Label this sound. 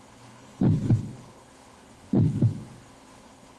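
thuds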